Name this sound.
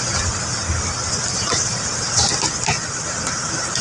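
plastic case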